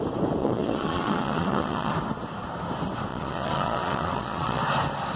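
Boeing 737 airliner's jet engines rolling out after landing without reverse thrust: a steady, even rush of engine and air noise.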